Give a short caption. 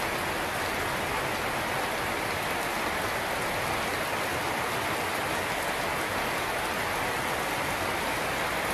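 Rain falling steadily on garden foliage and a wet paved yard: an even, unbroken hiss.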